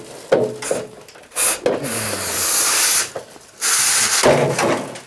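Wire chimney brush scrubbing inside a metal stovepipe, long rasping scrapes with sharp knocks of the brush and rod against the pipe, as it loosens creosote. The brush is drawn back out of the pipe near the end.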